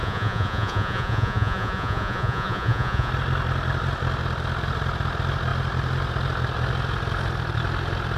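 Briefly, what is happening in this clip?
Suzuki Bandit motorcycle's inline-four engine running at steady, low revs under way.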